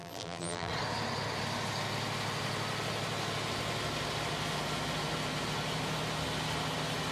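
Old semi truck's engine running steadily as it drives along the road pulling a loaded grain trailer, heard from inside the cab. The sound swells up over the first second, then holds level.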